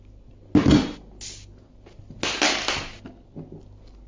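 A dull thump about a second in, then a brief hiss and a short scraping, rustling noise a little later, like things being handled and set down on a table.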